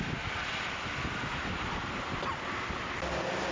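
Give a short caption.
Toll-road traffic noise.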